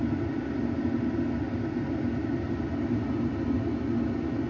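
Steady low background hum, even throughout, with no separate events.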